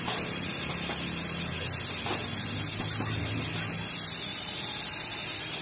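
Manual stick (arc) welding on a steel sheet gate frame: the electrode's arc gives a steady frying hiss, which cuts off near the end.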